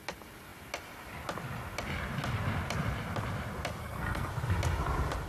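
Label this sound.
ticking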